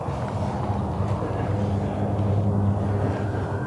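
A steady low drone like a distant engine, with rustling noise close to the microphone.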